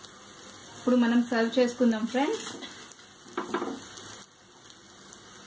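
An omelette frying on a hot tawa, a faint, steady sizzle.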